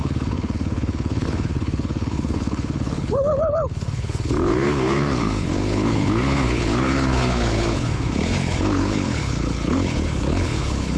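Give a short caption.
Off-road motorcycle engine running hard as the bike is ridden, its revs rising and falling continually.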